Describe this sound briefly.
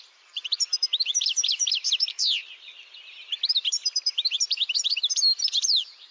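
European goldfinch singing.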